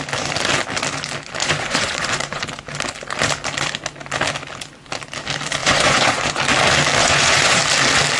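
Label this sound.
plastic bag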